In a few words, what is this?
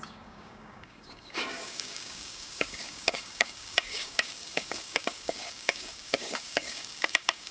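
frying onions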